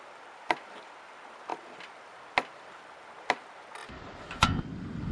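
Kitchen knife quartering mushrooms on a plastic cutting board: a sharp knock of the blade striking the board about once a second. Near the end a steady lower noise comes in, with one more knock.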